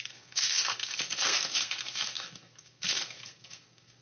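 Foil trading-card pack wrapper being torn open and crinkled by hand: dense crinkling for about two seconds, one more short rustle about three seconds in, then quiet.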